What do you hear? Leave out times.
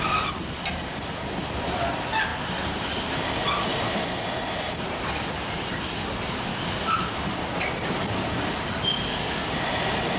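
Container freight train's flat wagons passing close by: a steady rumble and clatter of wheels on the rails, with short high squeaks scattered through it.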